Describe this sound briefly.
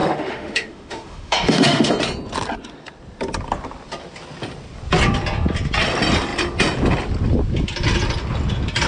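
Scrap metal being loaded onto a utility trailer: repeated clanks and rattles of metal tubing and frames knocking against each other and the trailer.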